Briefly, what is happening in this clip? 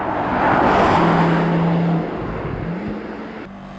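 Cars passing close by one after another, about seven in all, each engine swelling to a loud peak as it goes past and falling in pitch as it pulls away. Some are accelerating hard, and abrupt cuts break in between passes.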